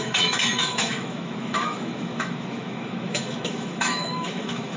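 A hibachi chef's metal spatula and fork clanking against each other and the steel griddle: a quick run of sharp clanks within the first second, then a few single clanks spread over the next three seconds, some ringing briefly.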